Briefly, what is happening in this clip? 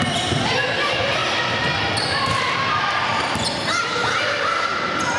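Live gym sound of an indoor volleyball rally: many overlapping voices of players calling and shouting, echoing in a large hall, with repeated sharp hits of the ball.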